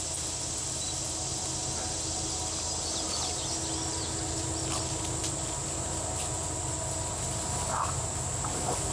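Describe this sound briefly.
Diesel locomotives of an approaching freight train, a GE ES44AH and an EMD SD70ACe, heard before they come into sight: a low engine drone with a steady whine above it that grows steadily louder. A high insect buzz carries on throughout, and birds chirp briefly now and then.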